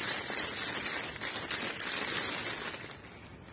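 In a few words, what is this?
poplar leaves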